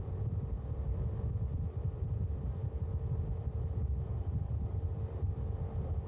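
Ship's machinery running steadily below decks: a continuous low rumble with a constant mid-pitched hum over it.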